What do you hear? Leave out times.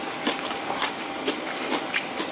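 Crispy flour coating of air-fried buttermilk chicken crackling as hands tear a piece apart, an irregular run of small sharp snaps.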